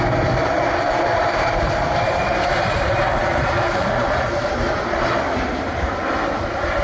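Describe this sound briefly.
Diesel locomotive of a commuter train droning steadily as it hauls its coaches across a bridge, with the rumble of the train rolling.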